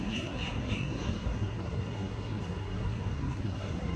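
Steady low rumble of an electric passenger train approaching the platform. A run of short high chirps, about three a second, stops about a second in.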